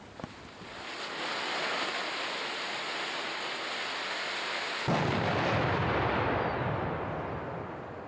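A 30-gram 'Vlinder' firework hissing steadily as it burns for about four seconds, then one loud bang about four and a half seconds in, with a long echoing tail that fades away.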